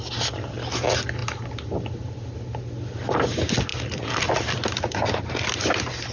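Plastic library book cover crinkling and pages rustling as a picture book is handled and a page is turned: scattered soft crackles, sparse at first and busier from about three seconds in.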